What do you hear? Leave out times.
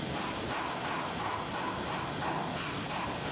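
Food packaging line machinery running: a loud, steady mechanical clatter made up of many rapid clicks and knocks, with the packing machine and conveyor working continuously.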